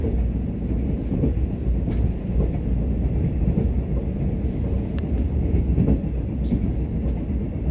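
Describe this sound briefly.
Mugunghwa-ho passenger train running at speed: a steady low rumble of wheels on the track, with scattered light clicks.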